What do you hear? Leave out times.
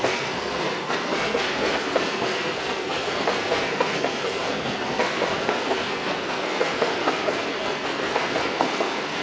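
A train of R62A subway cars on the 7 line pulls out of the station and runs past, its wheels clattering over the rail joints with a dense, steady rumble.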